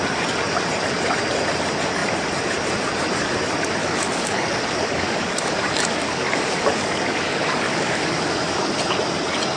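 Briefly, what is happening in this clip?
River water flowing steadily over rocks.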